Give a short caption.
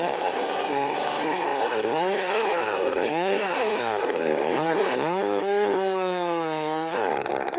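Poulan Wild Thing two-stroke chainsaw pull-started: three short bursts of firing.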